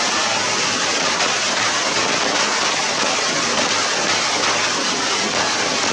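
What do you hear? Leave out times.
Steady rain falling on wet ground and grass: a dense, even hiss of drops that holds unchanged throughout.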